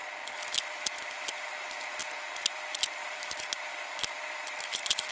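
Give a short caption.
Small clicks and rattles of hand-stitching a leather belt: a needle, thread and steel pliers handled and pulled through the leather, with a metal buckle on a wooden board.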